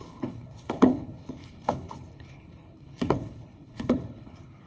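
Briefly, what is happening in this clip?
Wheat-flour dough being kneaded by hand in a terracotta bowl: irregular thuds and slaps, about eight in all, as the dough is pressed and punched down against the bowl.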